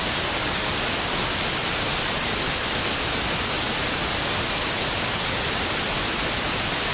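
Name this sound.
static noise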